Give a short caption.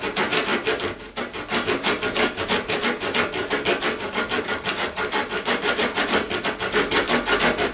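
Leatherman Blast multi-tool's folding saw blade cutting through a small block of scrap wood in steady back-and-forth strokes.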